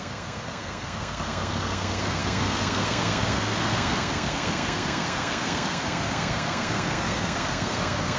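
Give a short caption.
Muddy floodwater rushing steadily in a swollen creek.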